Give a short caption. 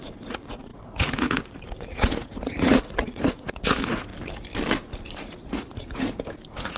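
Eating sounds.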